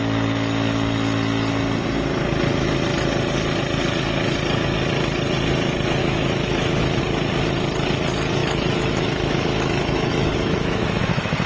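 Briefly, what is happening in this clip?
Gasoline engine of a recreational suction gold dredge running steadily, driving its pump, over the rush of river water.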